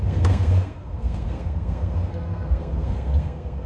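Kawasaki light rail car running along the track, heard from inside the trailer car: a steady low rumble with a constant hum, and one sharp knock about half a second in.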